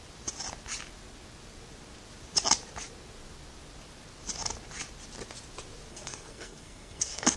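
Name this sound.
cards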